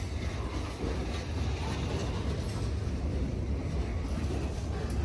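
Union Pacific train rolling past, its cars on the rails giving a steady, deep rumble.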